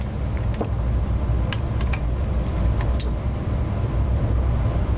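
Steady low rumble of background noise, with a few light clicks and rustles in the first three seconds or so as gloved hands handle a plastic HO-scale model caboose.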